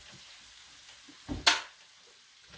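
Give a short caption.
Beans and diced vegetables frying in oil in a non-stick skillet: a steady sizzle, with a wooden spatula scraping and tapping the pan as the mixture is stirred.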